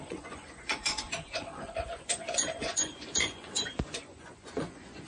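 Light, irregular metallic clicks and taps of hand tools, a screwdriver among them, working on an engine's exposed rocker arms and valve gear, with a soft knock a little after halfway.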